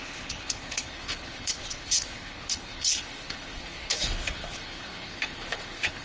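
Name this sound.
hand tools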